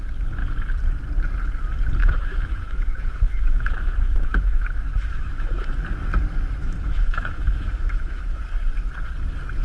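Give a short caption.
Steady wind rumble on a GoPro's microphone, with water splashing and lapping as a kayak is paddled.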